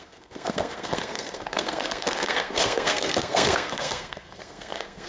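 Small cardboard box being pulled open, then plastic bags holding coils of filament samples crinkling and rustling as they are taken out by hand. The sound is irregular crackling and scratching that dies down near the end.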